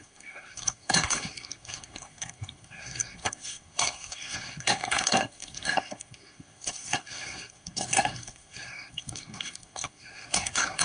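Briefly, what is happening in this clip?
Metal spoon clinking and tapping against a bowl in short, scattered knocks while salad ingredients are spooned in and stirred.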